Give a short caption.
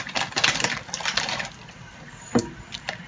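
A black plastic spoon stirring thick chili beans in a crock pot, scraping and clacking against the pot's insert.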